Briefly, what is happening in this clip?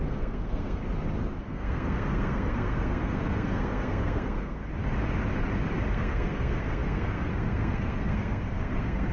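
Wind rushing over the microphone of a motorcycle riding at road speed, masking the engine, with two brief dips.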